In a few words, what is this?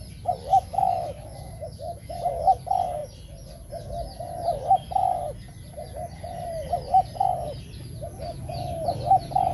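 dove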